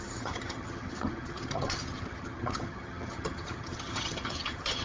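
A few faint, irregular light clicks and taps, spaced about half a second to a second apart, over a low steady hum.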